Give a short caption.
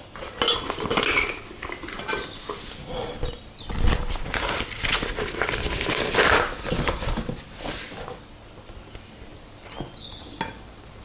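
Silicone spatula scooping whipped cream from a glass bowl into a piping bag.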